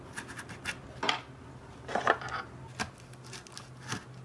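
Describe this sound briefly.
Tiny kitchen knife chopping vegetables on a small wooden cutting board.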